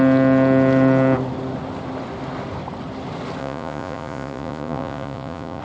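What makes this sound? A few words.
ship horn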